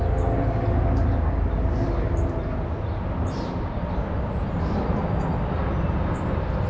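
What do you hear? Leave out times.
Steady outdoor background noise dominated by a low rumble, with a few short high ticks scattered through.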